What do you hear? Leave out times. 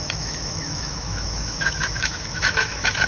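Insects chirring steadily in the background.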